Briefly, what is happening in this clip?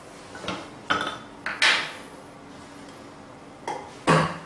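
Pine bow-drill fireboard and gear handled on a hard floor.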